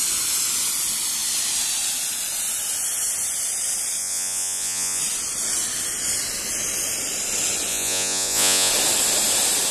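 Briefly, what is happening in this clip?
BR Standard Class 9F 2-10-0 steam locomotive blowing steam from its open cylinder drain cocks: a steady loud hiss.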